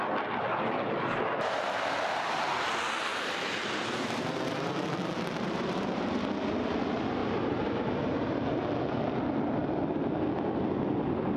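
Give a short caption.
Jet engine noise from U.S. Air Force Thunderbirds F-16 fighter jets flying past, loud throughout.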